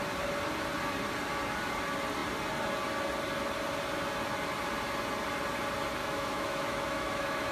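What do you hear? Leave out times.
Workshop machinery running steadily.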